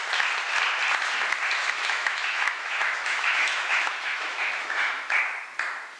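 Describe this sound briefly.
Audience applauding.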